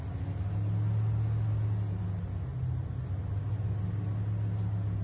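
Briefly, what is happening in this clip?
Heavy dredging excavator's engine and hydraulics working a bucket, heard inside its cab.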